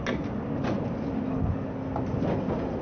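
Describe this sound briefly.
Machinery rumbling steadily, with a faint hum that comes and goes and scattered sharp knocks and clicks.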